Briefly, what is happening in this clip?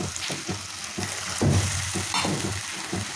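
Potato and gram-flour (besan) pakora batter frying in hot oil in a kadai: a steady sizzle.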